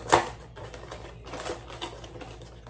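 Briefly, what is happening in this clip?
Cardboard cereal box being opened by hand: irregular crackling and tearing of the box top, with a few sharper snaps.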